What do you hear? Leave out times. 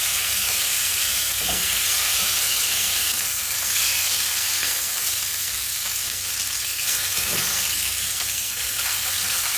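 Duck breasts and legs sizzling in a dry nonstick pan with no oil added, a steady frying hiss as the fat renders out of the skin.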